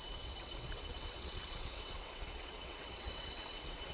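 A chorus of insects buzzing in one steady, high-pitched, unbroken drone.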